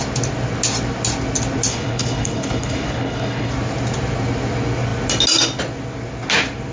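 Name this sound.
vegetable peeler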